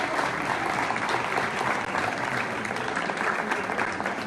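Audience applauding: a dense, steady wash of many hands clapping that eases off near the end.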